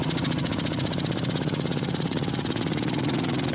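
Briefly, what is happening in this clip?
Vincent Rapide Series C 1000 cc V-twin engine running.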